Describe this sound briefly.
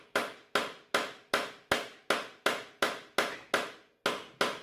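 Repeated hammer blows on a motorcycle's front sprocket to free it from the output-shaft splines.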